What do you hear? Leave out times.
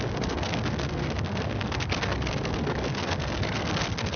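Heavy, steady wind noise on the microphone of a camera mounted on a moving motorcycle, with the bike's engine and road noise underneath.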